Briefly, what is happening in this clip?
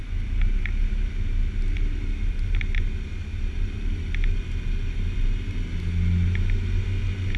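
Jeep Wrangler driving on a snow-covered road, heard from a camera mounted outside on the front of the vehicle: a steady low engine hum with tyre and wind noise and scattered light clicks.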